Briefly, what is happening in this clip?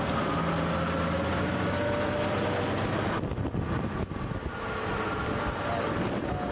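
Engine of a WWII-era truck running steadily as it drives along, heard from inside the cab, with wind noise.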